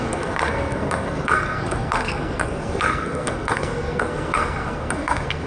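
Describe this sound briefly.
Table tennis rally with sandpaper-faced bats: the ball clicks sharply off bat and table in turn at a steady, even pace.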